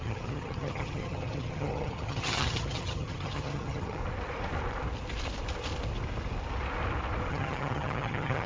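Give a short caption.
Wind buffeting the microphone of a camera riding on a mountain bike at speed down a dirt singletrack, mixed with tyre rumble over the ground and the rattle of the bike over bumps.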